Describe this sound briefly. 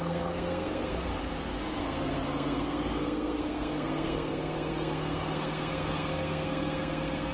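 Twin-turbocharged Ford Coyote 5.0 L V8 in a Mustang, running on a chassis dyno. The engine's pitch climbs and drops back several times, as if shifting up through the gears.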